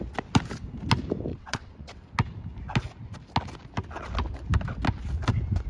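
Irregular sharp taps and thuds of a one-on-one basketball game, about two or three a second: footsteps and a basketball bouncing on a hard court.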